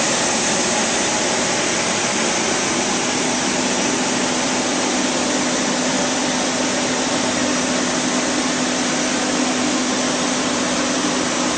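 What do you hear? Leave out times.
Steady mechanical hum and whir of a Hyundai Kia SKT250MS CNC turning center running under power.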